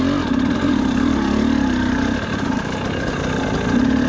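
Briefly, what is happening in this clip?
FPV quadcopter motors and propellers buzzing steadily. The pitch drops and climbs back several times as the throttle changes.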